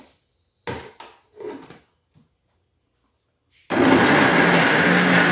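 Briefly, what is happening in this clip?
A few light knocks.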